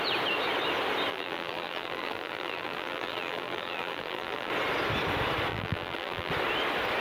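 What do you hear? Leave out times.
Steady rushing of a mountain torrent in strong flow, heard from a distance, with songbirds chirping over it at intervals.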